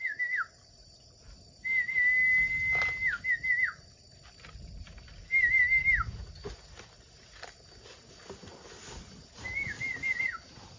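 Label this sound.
whistling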